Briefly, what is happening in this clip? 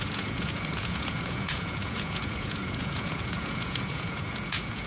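Campfire crackling.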